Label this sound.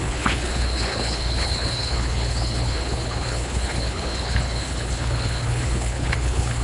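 insects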